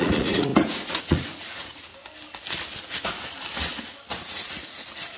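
Cardboard packaging being handled and a bubble-wrapped coilover strut lifted out: a loud cardboard scrape at the start and a few knocks, then softer rustling and crinkling of the plastic bubble wrap.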